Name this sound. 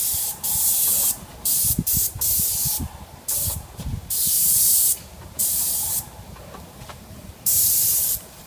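paint sprayer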